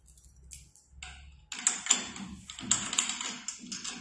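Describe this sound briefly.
Small metal assembly hardware being handled.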